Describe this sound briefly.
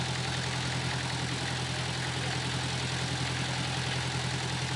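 Open-frame 30 kVA diesel generator set, its Mitsubishi 4D30 inline four-cylinder diesel engine running steadily with a low, even drone.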